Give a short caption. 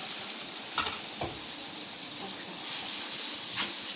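Rice vermicelli stir-frying in a hot oiled pan: a steady sizzle, with a spatula scraping and knocking against the pan several times.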